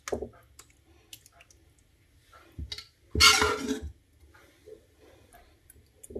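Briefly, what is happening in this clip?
A metal spoon scraping and knocking against a baking tray while spooning and spreading meat sauce.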